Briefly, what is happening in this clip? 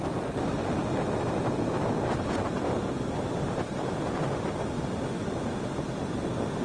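Wind rushing over the microphone of a rider on a Yamaha R1 sport bike cruising at steady speed, with engine and road noise mixed underneath.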